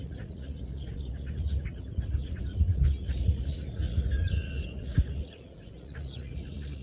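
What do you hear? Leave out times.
Outdoor ambience.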